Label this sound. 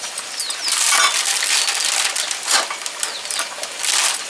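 plastic sheet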